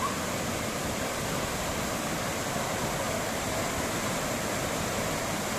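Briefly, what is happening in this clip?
Waterfall and stream water rushing and cascading over rocks: a steady, unbroken rush of water.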